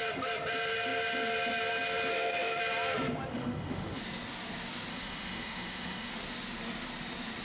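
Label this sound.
steam locomotive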